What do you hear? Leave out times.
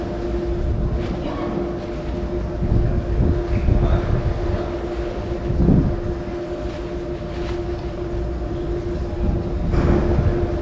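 A steady low rumble with a constant hum running under it, the background noise of a large hall. Faint voices and a few louder swells come and go over it.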